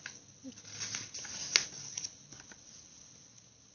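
Paper pages of a softcover book being turned by hand: a few short rustles and flicks, the sharpest a little under two seconds in.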